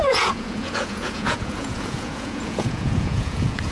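A dog gives a short yelping whine right at the start, its pitch falling, followed by quieter scuffing sounds.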